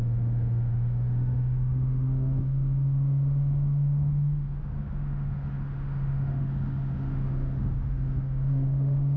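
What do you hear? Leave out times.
BMW 335i's N54 straight-six, converted to a single turbo, heard from inside the cabin while driving.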